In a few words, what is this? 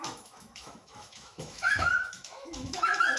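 dog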